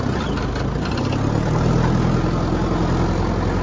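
Tractor diesel engine running steadily as it tows a leveling harrow across ploughed soil, with a brief dip in the engine note about half a second in.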